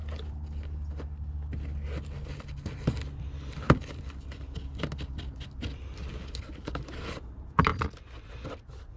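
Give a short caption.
Hand work on a rear shock absorber's mounting hardware: scattered metallic clicks and scrapes.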